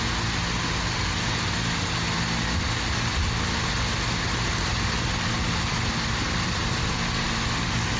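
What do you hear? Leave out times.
A steady low hum with a faint hiss, like a motor or fan running in the background.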